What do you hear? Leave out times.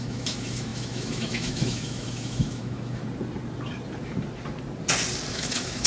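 Water hissing and spattering as drops are flicked into a preheating enamelled cast-iron braiser, the water-drop test of whether the pan is hot enough to cook on. A brief faint hiss comes first.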